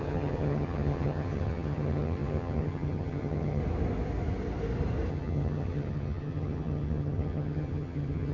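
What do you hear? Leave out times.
Seoul Subway Line 2 train pulling into a station behind platform screen doors.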